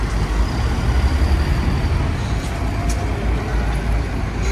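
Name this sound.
traffic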